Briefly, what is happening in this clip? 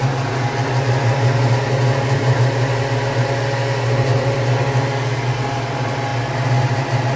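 Steady mechanical hum, like a small motor or fan running, with a strong low drone.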